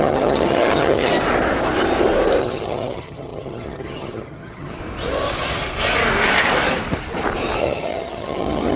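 A 1/5-scale ARRMA Kraton RC truck with a Hobbywing 5687 brushless motor driving on asphalt: a noisy rush of motor, drivetrain and tyres that surges louder twice, near the start and again past the middle.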